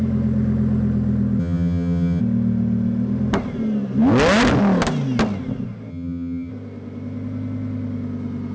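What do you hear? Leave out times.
Lamborghini Huracán 5.2-litre V10 idling and being revved through its exhaust in sharp blips, several rising and falling revs close together.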